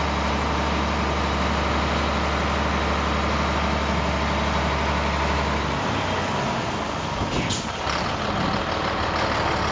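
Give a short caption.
Truck engine running steadily while driving the hydraulics of its tilt deck as the loaded deck is lowered.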